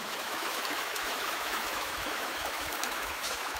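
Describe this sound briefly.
Shallow creek water running steadily over sandstone slickrock.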